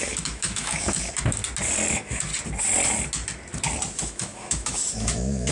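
Golden retriever mouthing and chomping on a rubber toy held in its jaws, making a run of irregular clicks and squishing sounds, with a brief wavering pitched sound near the end.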